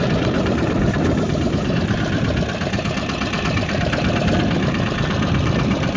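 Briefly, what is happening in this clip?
Small fishing boat's engine idling steadily.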